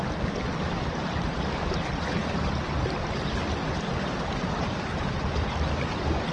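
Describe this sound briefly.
Shallow creek water running over stones: a steady rush with no breaks.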